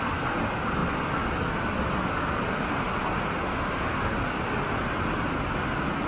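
Fast-flowing river rushing over rocks, a steady even rush of water with no breaks.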